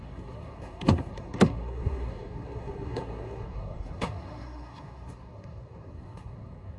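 A Ford S-Max's front door is opened by hand. Two sharp clicks come from the handle and latch about a second in, then a couple of fainter clicks and handling noise.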